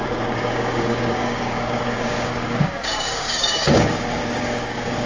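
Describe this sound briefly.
Manual lathe running with a steady hum while power tapping a 5/16 thread into a steel part held in a hand-held tap chuck.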